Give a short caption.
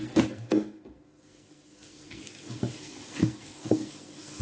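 Kitchen knife knocking and cutting on a plastic chopping board as unripe plantains are trimmed and peeled.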